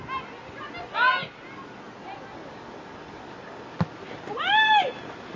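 Players' voices calling out across a soccer pitch, with one loud, high-pitched shout about four and a half seconds in. A single sharp knock is heard a little before it.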